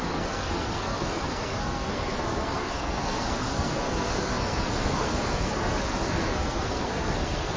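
Ocean surf washing over rocks along the shore: a steady rush of waves that swells slightly near the middle.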